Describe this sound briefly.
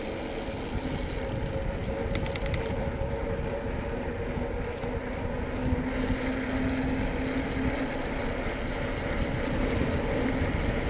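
Bicycle being ridden over a rough road: a steady rumble of the tyres with dense rattling from the bike.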